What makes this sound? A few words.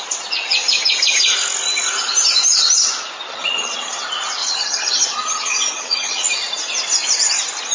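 sewing machine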